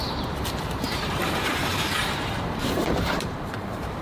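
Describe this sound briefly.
Scattered knocks and clunks of gear being lifted and set down on a pickup truck's bed: a plastic crate, a car battery and a styrofoam cooler. There are about five sharp knocks.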